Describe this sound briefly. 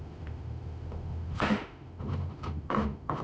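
Kitchen knife slicing okra on a cutting board.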